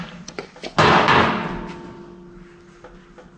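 Handling noise from a grease tub and the countershaft spacer being picked up: a brief clatter at the start, then about a second and a half in a sharp clank that keeps ringing with a fading tone for a couple of seconds.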